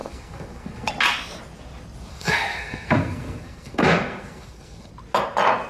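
Glass tumblers being handled and set down on a wooden desk: a string of knocks and clinks, with two sharp ones close together near the end.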